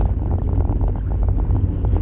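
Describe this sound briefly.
Wind rushing over the microphone of a bicycle-mounted camera during a fast downhill ride: a steady low rumble, with frequent small knocks and rattles from the bike jolting over the road.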